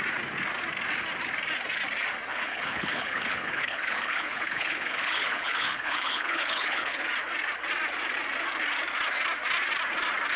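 Northern gannet colony: many birds calling at once in a dense, continuous din, with the calls thickening about nine and a half seconds in.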